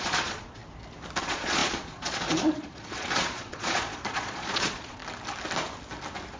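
Wrapping paper crinkling and tearing as a dog rips open a wrapped present with its mouth and paws, in short irregular crackly rips one after another.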